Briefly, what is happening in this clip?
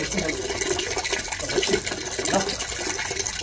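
Water running steadily, as from a tap filling a basin.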